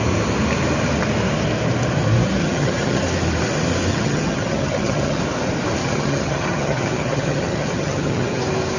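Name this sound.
bus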